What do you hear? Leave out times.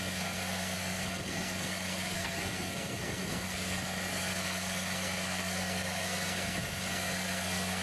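Engine of a Cook's AC-36 hydraulic bandsaw mill running steadily, a constant low hum that grows slightly louder over the stretch.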